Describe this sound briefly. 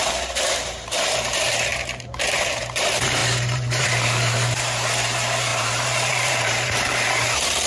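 Toy remote-control stunt car with mecanum wheels driving and spinning over pea gravel: its plastic wheel rollers crunch and scatter the stones in a dense rattle.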